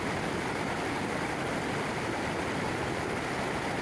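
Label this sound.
creek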